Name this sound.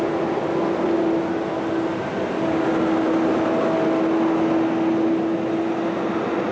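vehicle engine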